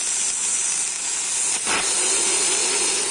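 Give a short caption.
Oxy-fuel gas cutting torch hissing steadily as its flame cuts through a steel bearing plate insert.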